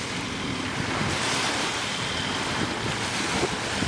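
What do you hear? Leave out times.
Small waves washing in and breaking on a pebble beach, with gusts of wind on the microphone.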